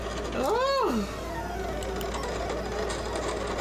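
Silhouette Cameo cutting machine running, its carriage and roller motors whirring steadily as it works through a print-and-cut job. About a second in, a short pitched sound rises and falls, the loudest moment.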